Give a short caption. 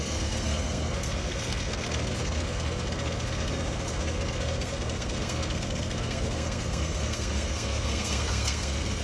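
1941 Farmall H tractor's four-cylinder engine running with a Gehl corn chopper-blower driven off its PTO shaft: a steady low engine rumble with a dense mechanical rattle.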